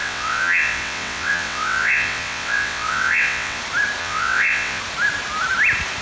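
Eastern whip-poor-will singing: its three-part call, ending in a sharp upward sweep, repeated six times about once a second over a faint steady hiss of night background. The sound cuts off abruptly near the end.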